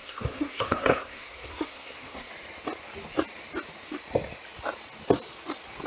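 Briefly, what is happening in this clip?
Close-miked eating sounds of bibim naengmyeon (spicy cold noodles) over a steady hiss.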